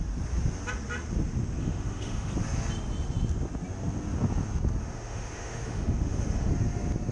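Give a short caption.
Wind buffeting the microphone on a moving motor scooter, over the scooter's engine running.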